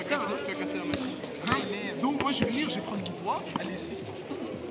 Ottignies-Louvain-la-Neuve, Belgium - Louvain-La-Neuve, a welcoming city
Sound of my city. In first stationary on the 3 first minutes, young people playing football. After, this is a walk into the city. You can hear all the bars, the restaurants, and simply people drinking beers or juices into the streets. Also young people cheating, a baby and a few tourists walking... This is a welcoming city. It's a quiet business day and everybody is easygoing.
8 August 2018, 20:15